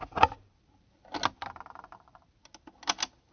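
A sparse, irregular series of sharp clicks and knocks, typewriter-like, with a brief faint tone about halfway through.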